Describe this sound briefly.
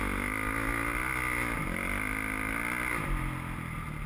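Enduro dirt bike's engine, heard on board the bike, revving up and dropping back again and again as the rider works the throttle over the trail.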